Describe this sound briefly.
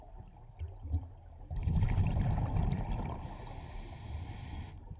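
A scuba diver breathing through a regulator underwater: a short hissing inhale.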